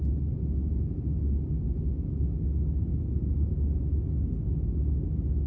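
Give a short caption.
Steady low rumble inside the passenger cabin of an Airbus A319-100 in flight: engine and rushing-air noise, unchanging throughout.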